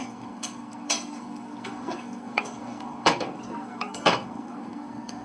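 A slotted spatula scraping and tapping against a stainless steel pan as sautéed vegetables are pushed out onto an omelet, in short scattered scrapes and clicks with two louder knocks past the middle.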